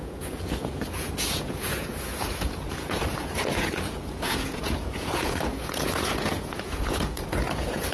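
Hand rummaging through a cardboard box of colour pencils: irregular small clicks and taps of pencils and cardboard, with paper rustling, a few louder knocks midway.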